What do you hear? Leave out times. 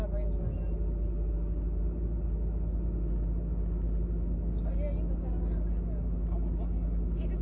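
Steady low road and engine rumble of a car being driven, heard from inside the cabin.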